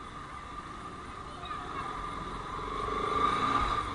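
Bajaj Pulsar RS200 single-cylinder engine running as the motorcycle rolls slowly along a street, getting gradually louder toward the end, over a steady high-pitched whine.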